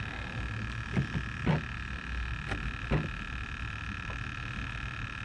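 Steady low hum with a high whine of several steady tones, from the boat's electric trolling motor holding position. A few short sharp knocks cut through it, the loudest about one and a half seconds in.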